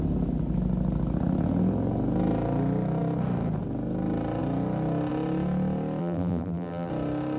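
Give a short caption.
Harley-Davidson Milwaukee-Eight V-twin built to 135 cubic inches (MHP 135 Devil Runner kit) with a Thunderheader exhaust, running on a dyno.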